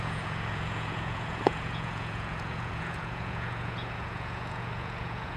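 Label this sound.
road traffic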